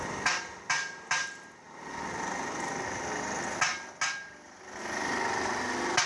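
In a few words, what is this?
hammer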